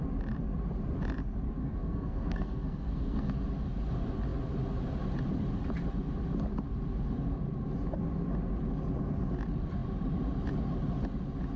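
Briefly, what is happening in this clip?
Wind and road noise from a bicycle-mounted action camera at racing speed: a loud steady rush of wind over the microphone with tyre and drivetrain noise, a faint steady whine, and scattered clicks.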